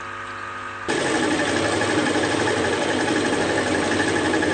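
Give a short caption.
Sieg X2.7L mini milling machine: the spindle motor first runs with a steady whine.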